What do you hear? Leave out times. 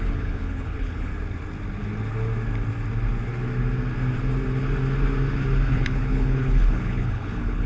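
Snowmobile engine running at trail speed, its pitch rising and falling a few times with the throttle.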